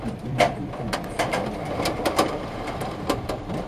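Hail and heavy rain falling, with hailstones hitting roofs and pavement as a dense, irregular run of sharp clicks over a steady rush of rain.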